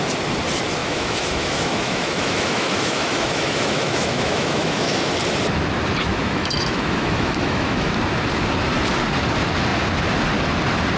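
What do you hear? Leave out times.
Steady rush of surf washing onto a sandy beach.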